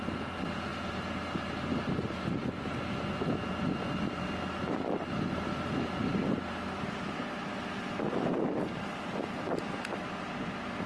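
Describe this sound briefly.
A machine's engine runs steadily with a constant hum.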